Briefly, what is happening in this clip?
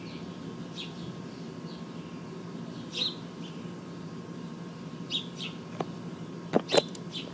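Small birds chirping outdoors.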